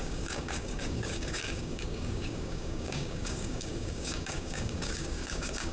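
Tarot cards being shuffled and handled in the hands: a string of irregular, faint card snaps and clicks, the loudest about three seconds in.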